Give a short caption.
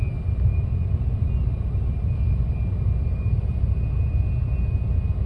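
Steady low rumble of road and engine noise inside a moving car's cabin.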